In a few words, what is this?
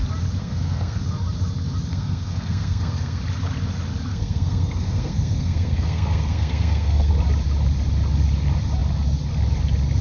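wind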